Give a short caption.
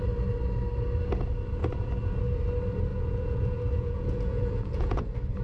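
Ride-on miniature Yufuin no Mori train running along its track: a steady motor whine over the rumble of the wheels, with occasional clicks.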